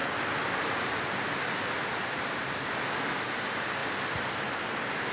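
Heavy rain pouring down together with muddy floodwater rushing down a bank like a small waterfall: a steady, dense hiss of water.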